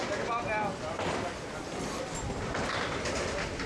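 Candlepin bowling alley sounds: faint voices in the hall, then two sharp knocks from the lanes about a second and a half apart, one about a second in and one near three seconds.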